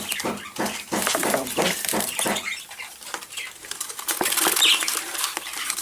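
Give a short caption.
Young budgerigars scrabbling and fluttering in a wooden nest box while they are handled, a busy run of scratching and wing rustling.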